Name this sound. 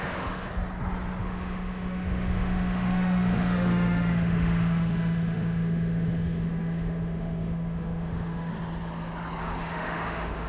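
road traffic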